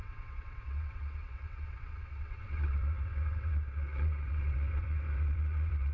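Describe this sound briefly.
ATV engine running as the quad rides over rock ledges and dirt, with a heavy low rumble.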